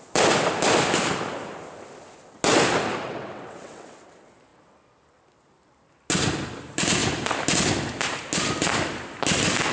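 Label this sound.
fireworks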